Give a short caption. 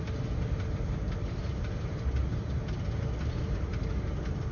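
Cab noise of a ChS4 electric locomotive under way.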